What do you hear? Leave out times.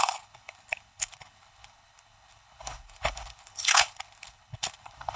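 Paper washi tape and masking tape being peeled from the roll and torn, with the paper crinkling and being pressed and smoothed down by hand. The sound comes as a series of short rasping peels and tears with quiet gaps between them.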